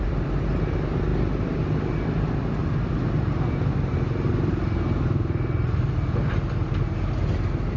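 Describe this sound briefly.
Diesel engines of a dump truck and a Komatsu PC200 excavator running steadily, with a few sharp knocks.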